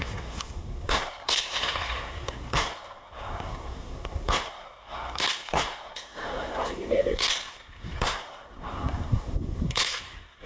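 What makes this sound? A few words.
rifle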